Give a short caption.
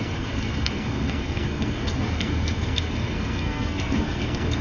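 Cat eating thawed raw ground rabbit from a paper plate.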